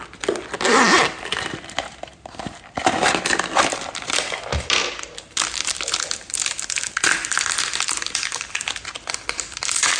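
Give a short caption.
Hands handling and opening a small purse: a long stretch of crinkling, rustling and tearing-like noise full of small clicks.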